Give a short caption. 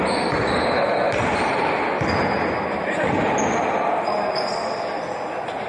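A basketball bouncing repeatedly on a hardwood gym floor as players dribble and play, with players' voices in the echoing hall.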